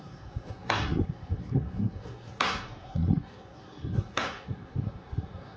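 A kitchen knife slicing through a carrot onto a plastic cutting board: three sharp chops, each about one and three-quarter seconds apart, with softer low knocks in between.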